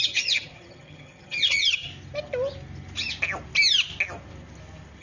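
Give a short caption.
Indian ringneck parakeet and cockatiel calling: quick runs of chirps and whistles with sharp squawks.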